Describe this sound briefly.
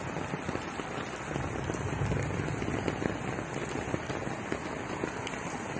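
Steady rain falling and hitting hard surfaces, a dense scatter of small drop ticks over an even hiss.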